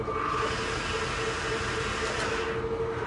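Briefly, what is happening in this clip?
Boley 5LZ toolroom lathe running with a steady hum as the workpiece spins.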